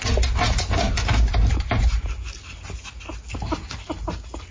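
Pug puppies lapping milk from a plate: a run of quick, wet clicks, busier and louder over the first two seconds with a low rumble underneath, then fainter and more scattered.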